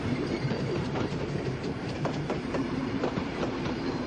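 Train wheels clattering over rail joints: a steady rumble with irregular sharp clicks, heard from aboard the moving carriages.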